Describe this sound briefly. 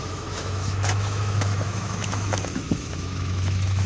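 Footsteps crunching in snow, a few scattered crunches, over a steady low hum of a running vehicle engine.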